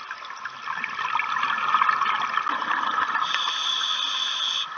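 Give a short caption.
A scuba diver breathing through a regulator underwater: slow, repeated swells of exhaled bubbles, each paired with a short hiss from the regulator, several breaths in a row.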